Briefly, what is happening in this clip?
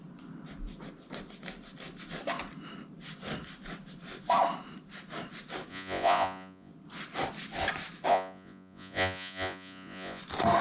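Chef's knife sawing through a bagel on a plastic cutting board, with scraping strokes and a few knocks.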